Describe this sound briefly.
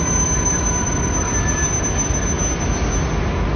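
National Rail NR class diesel-electric locomotive, with its GE V16 diesel, idling with a steady low rumble.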